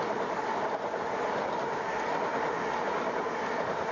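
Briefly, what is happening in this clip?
Class 47 diesel locomotive 47580 hauling a train of coaches.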